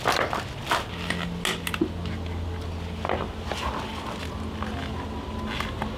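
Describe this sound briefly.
Artificial greenery garlands rustling as they are handled and dropped onto a rug. Short sharp snips and clicks come from scissors cutting the plastic tags off them.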